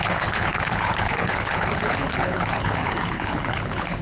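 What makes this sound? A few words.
applause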